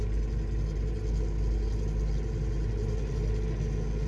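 Heavy diesel engine of an XCMG rotary piling rig running steadily, a constant low rumble.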